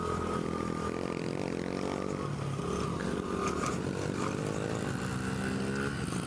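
Small 50cc pit bike engine being ridden, its pitch rising and falling with the throttle, with wind rushing over the microphone.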